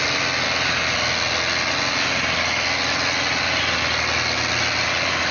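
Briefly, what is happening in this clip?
Diesel engines of two tractors in tandem, a New Holland Dabung 85 four-cylinder and a Ford 4610 three-cylinder, running steadily under heavy load as they pull a fully loaded sugarcane trolley.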